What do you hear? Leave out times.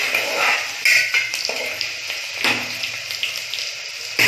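A metal spoon scraping and clinking against a metal pot while stirring chopped onion and bay leaves frying in oil, over a steady sizzle.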